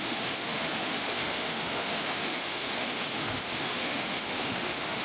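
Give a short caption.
Very heavy rain pelting a corrugated metal roof and pouring off its edge: a dense, steady hiss that does not let up.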